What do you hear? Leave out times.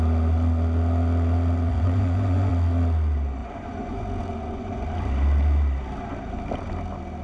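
Motorcycle engine running under the rider at cruising revs.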